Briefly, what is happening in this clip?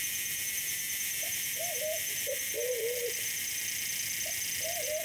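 Wild forest pigeons cooing.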